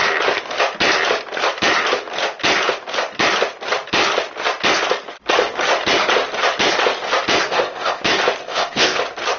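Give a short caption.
Modified Nerf Longshot dart blaster with a pump-action shotgun priming grip being primed and fired over and over, a fast, dense run of plastic clacks and snaps.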